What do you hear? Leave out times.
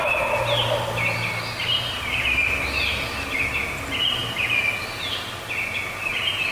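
Wild turkey gobbling several times, each a rattling call that falls in pitch, over a dawn chorus of songbirds chirping without pause. A steady low hum runs underneath.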